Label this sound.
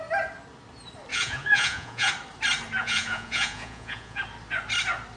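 animal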